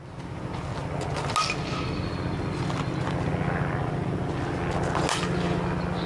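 Softball bat striking the ball in batting practice: two sharp cracks, about four seconds apart, over a steady low background rumble.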